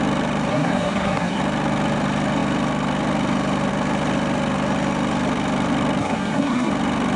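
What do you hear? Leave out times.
John Deere 445 garden tractor's liquid-cooled V-twin engine running steadily under load, driving a 52-inch single-stage snowblower that is throwing snow.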